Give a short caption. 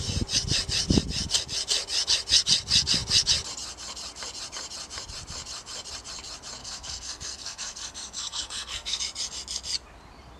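TBS Boar knife's Scandinavian-grind blade stroked rapidly back and forth on an oiled combination whetstone, a steady rhythmic scraping, raising a burr along one side of the edge.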